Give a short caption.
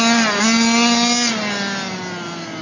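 Small RC car engine revving hard in bursts.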